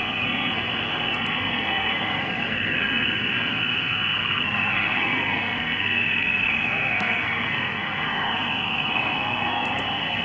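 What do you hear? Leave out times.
STANAG 4285 military data-modem signal from IDR Rome on 6333 kHz shortwave, heard through the receiver: a steady, dense rushing noise with no breaks, wavering slowly as the signal fades.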